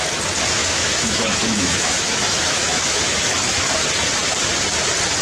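Steady rain falling on tree foliage, an even hiss, with a faint voice-like sound about one and a half seconds in.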